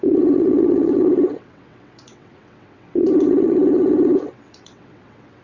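Facebook Messenger outgoing-call ringing tone: two low rings, each a little over a second long, about three seconds apart, while the call waits to be answered.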